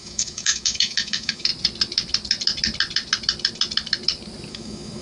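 A quick, even run of light clicks, about eight a second, starting about half a second in and stopping just under four seconds later.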